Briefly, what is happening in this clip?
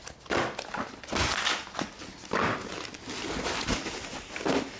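Sheets of paper being handled on a floor.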